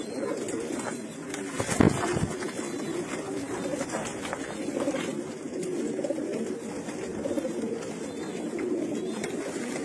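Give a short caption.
A loft full of racing pigeons cooing, many low coos overlapping into a continuous murmur. A couple of brief sharp noises stand out.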